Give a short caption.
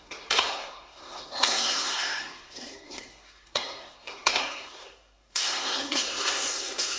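Hammer striking steel plate in runs of rapid blows, the metal ringing after the strikes.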